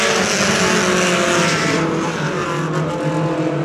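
A pack of Pony Stock race cars running under power through a turn: several engines together in a steady blend of notes, with a hiss over them that fades about halfway through.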